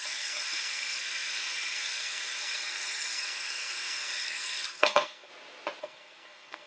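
Wagner heat gun blowing steadily with a faint whine, heating the vinyl skin on a drone controller's antenna so that it shrinks to fit. It cuts off about four and a half seconds in, followed by two sharp knocks and a few light clicks.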